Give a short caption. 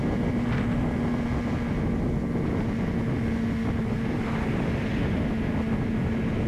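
Motorcycle engine running steadily at highway cruising speed, its tone slowly sinking a little as the revs ease off, under heavy wind rush on the microphone.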